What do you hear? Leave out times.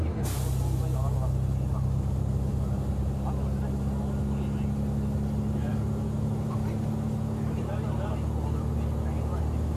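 Cummins diesel engine of a Volvo Olympian double-decker bus running under way, heard from inside on the upper deck.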